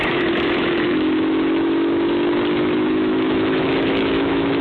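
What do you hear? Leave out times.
Several motorcycle engines running together at a steady cruise, their tones drifting slightly up and down, over a loud, even rush of noise.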